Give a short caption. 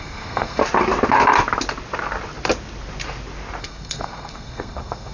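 Irregular clicks, clinks and scrapes of via ferrata climbing gear and boots on rock during a descent.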